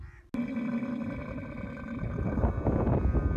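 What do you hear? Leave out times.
Dromedary camel bellowing with its mouth open.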